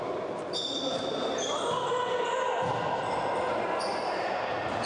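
Indoor futsal game: the ball being kicked and bouncing off the court floor, with players calling out, all echoing around a sports hall.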